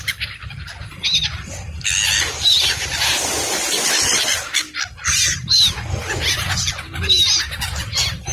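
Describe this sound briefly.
A flock of gulls calling over and over in short, sharp squeals as they crowd in to be fed.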